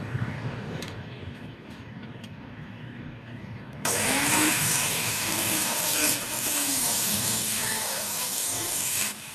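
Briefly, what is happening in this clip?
Corded angle grinder cutting through the edge of corrugated tin roofing.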